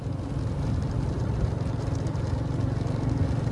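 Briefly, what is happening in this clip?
Motorbike engine running steadily under way, with road noise.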